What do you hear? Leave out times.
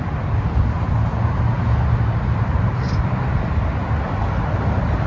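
Wind buffeting the microphone outdoors.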